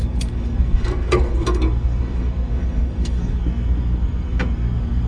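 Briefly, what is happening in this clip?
Pliers clinking and knocking on a water strainer's metal fittings as it is worked loose, a dozen or so sharp knocks at uneven intervals, over a steady low machine hum.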